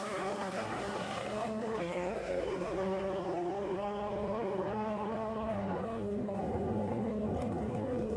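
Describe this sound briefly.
Mitsubishi Lancer Evolution's turbocharged four-cylinder engine at full throttle on a drag strip, its pitch climbing through each gear and dropping at every shift, several times over.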